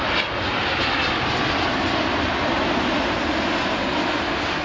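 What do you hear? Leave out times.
Boeing 787-10 airliner's jet engines on landing approach, passing low and close: loud, steady jet noise with a whine that falls slowly in pitch as the aircraft goes by.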